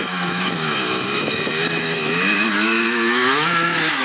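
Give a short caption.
Kawasaki 80cc two-stroke dirt bike engine being ridden hard, its pitch climbing and falling back again and again as the throttle is opened and closed.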